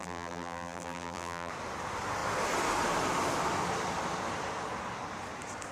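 Steady road-traffic noise that swells as a vehicle passes about two and a half seconds in, then eases off.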